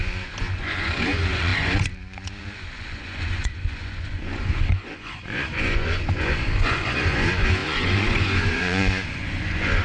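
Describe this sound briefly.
Motocross bike engine heard close up, its pitch climbing and falling over and over as the rider accelerates and shifts. The throttle is shut off sharply a few times, with the engine note dropping away before picking up again.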